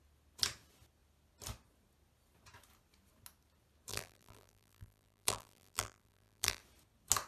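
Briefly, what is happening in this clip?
Several slimes being kneaded, folded and pressed together by hand, giving irregular sharp clicks and pops.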